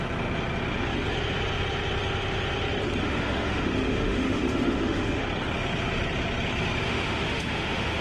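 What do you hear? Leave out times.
Heavy diesel truck engine idling steadily close by.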